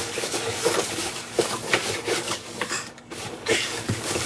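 Styrofoam end cap and cardboard carton rubbing and scraping as a plastic-wrapped PC case is worked out of its shipping box, in a run of short, irregular scrapes and rustles.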